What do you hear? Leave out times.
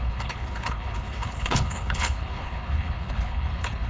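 Keys jangling and clicking against the metal lock of an old wooden door as it is unlocked and pulled open, with many sharp clicks.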